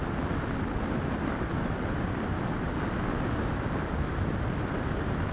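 Steady rushing wind noise from airflow over the microphone of a camera riding on a Bixler 3 foam RC plane in flight. The level stays even throughout.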